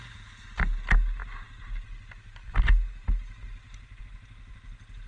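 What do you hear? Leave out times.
Quad bike (ATV) engine running steadily.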